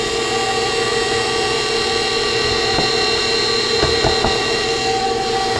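Electric stand mixer running at its lowest speed, beating a thick batter: a steady motor whine, with a few light ticks about three and four seconds in.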